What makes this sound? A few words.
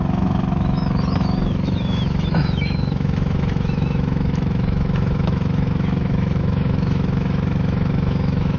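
boat engine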